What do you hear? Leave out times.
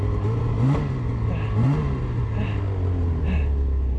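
Ski-Doo Summit 850 mountain snowmobile's two-stroke engine revved in repeated throttle bursts while pushing through deep powder, its pitch climbing quickly and falling away again.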